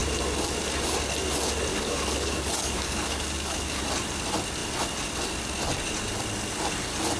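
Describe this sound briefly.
Cat licking a dark plush fabric sofa cushion.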